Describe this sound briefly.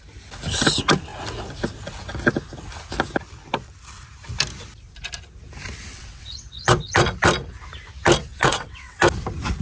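A metal tower bolt and its screws being handled and screwed on wooden planks.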